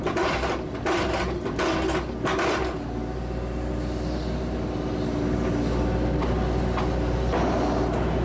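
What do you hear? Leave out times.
Hitachi mini excavator's diesel engine running steadily under the cab, with a hydraulic whine that breaks off now and then as the boom and bucket move soil.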